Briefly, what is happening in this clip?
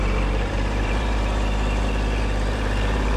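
Kubota L2501 compact tractor's three-cylinder diesel engine running steadily as the tractor drives.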